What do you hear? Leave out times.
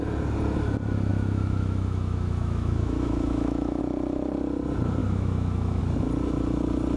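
2006 Suzuki DR-Z400SM's single-cylinder four-stroke engine through a full Yoshimura exhaust, running steadily while the bike rides along at low speed.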